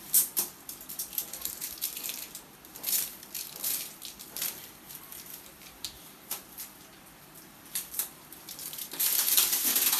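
Plastic packing film around a new air-conditioner indoor unit crinkling and rustling as it is handled during unpacking, with scattered crackles and a louder stretch of crinkling near the end.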